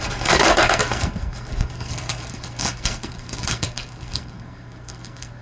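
Plastic bag crinkling and rustling as it is handled around a foam packing block, loudest about half a second in, then a few scattered crinkles that die away.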